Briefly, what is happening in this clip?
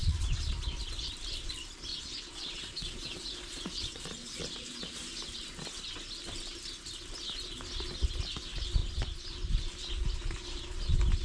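Many small birds chirping continuously over irregular low rumbles and thumps.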